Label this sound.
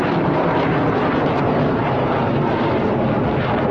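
jet engine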